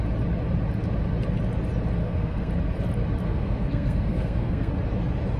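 Steady low rumble of a car idling, heard from inside the cabin, with a few faint clicks of chewing over it.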